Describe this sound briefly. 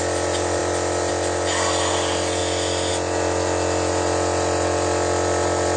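A motor runs steadily during engine carbon cleaning, giving an even drone with several held tones.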